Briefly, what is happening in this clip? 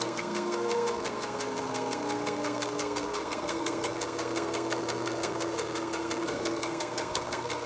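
Home-movie film projector running: a rapid, steady clatter of the film being pulled through the gate, over a steady motor hum.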